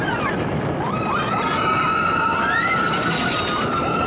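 Riders on a runaway-mine-train roller coaster whooping, with a long held high scream that rises in about a second in and carries on over the steady rumble and wind noise of the moving train.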